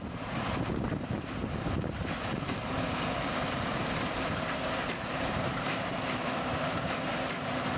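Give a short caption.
Fendt 724 tractor's six-cylinder diesel running under load, pulling a New Holland BigBaler 890 large square baler that is working as it picks up and bales straw. The noise is steady.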